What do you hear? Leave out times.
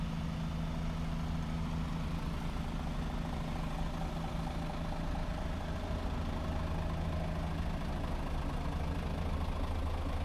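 Heavy diesel engine idling steadily and close by, a constant low hum that does not change.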